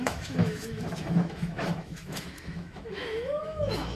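Indistinct voices without clear words, with a few sharp knocks over a steady low background hum.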